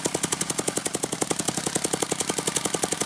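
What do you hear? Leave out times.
MTX-60HD tamping rammer, driven by a Honda GX100 single-cylinder four-stroke engine, pounding crushed gravel. Its shoe strikes in a rapid, steady train of impacts with the engine running.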